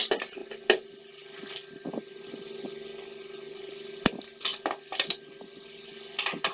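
Clicks and knocks from the UPS inverter's circuit board and soldering tools being handled, in three clusters, over a steady low hum.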